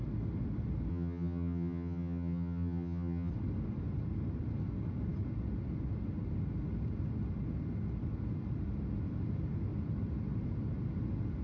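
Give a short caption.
Steady low rumble of a Boeing 737-800 heard from inside the passenger cabin: the CFM56 engines and the rush of air along the fuselage, even throughout with no sudden events.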